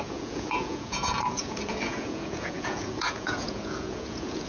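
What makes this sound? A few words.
dishes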